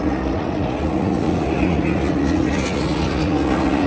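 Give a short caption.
V8 engine of a NASCAR Cup stock car running on pit road during a pit stop, a loud steady drone held at one pitch.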